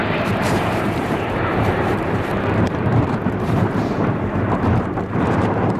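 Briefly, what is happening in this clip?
Jet engines of a Boeing 767 on final approach passing close, with engine tones sliding down in pitch.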